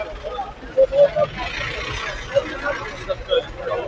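Busy outdoor market hubbub: several people talking over one another, with street traffic in the background.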